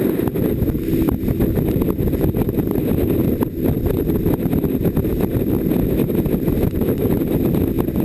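Loud, steady wind rumble on the microphone of a camera on a fishing boat running at speed over open water, with the boat's running noise underneath and spray crackling against the camera.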